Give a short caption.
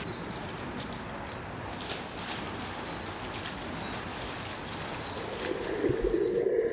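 Steady rush of a fountain's falling water.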